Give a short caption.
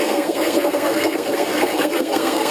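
CNC plasma torch cutting 3/8-inch hot-rolled steel plate: a loud, steady hiss and hum of the cutting arc, with a few brief clicks.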